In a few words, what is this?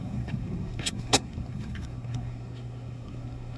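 ratchet wrench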